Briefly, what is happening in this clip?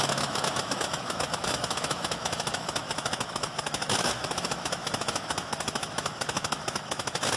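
1918 Gnome rotary aircraft engine running on a test stand, a fast staccato of firing pulses.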